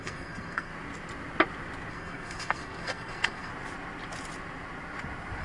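A plastic gallon water jug drunk from and set down inside a car cabin: a few faint clicks and knocks, then a short rustling burst near the end, over a steady low cabin hum.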